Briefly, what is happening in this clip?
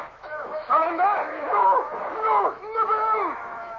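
Several men shouting and yelling over one another in a staged radio-drama sea battle, with no clear words: the clamour of a boarding fight.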